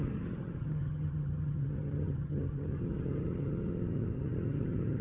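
Yamaha Vixion motorcycle's single-cylinder engine running steadily under way, heard from the rider's seat. Its note shifts about two seconds in and settles again a second later.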